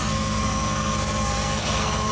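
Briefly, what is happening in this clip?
A steady mechanical hum made of several held tones.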